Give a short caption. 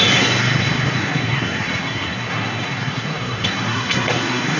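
Steady traffic noise of cars and motorbikes passing on a busy street.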